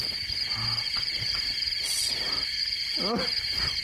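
Steady, shrill chirring of a night-forest insect chorus, like a jungle ambience track. A short voice sound breaks in about three seconds in.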